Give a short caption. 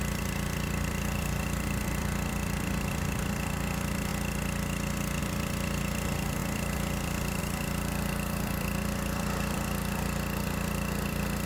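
Small gas engine of a pressure washer running steadily at one speed, with the hiss of the high-pressure water jet spraying onto a car's body.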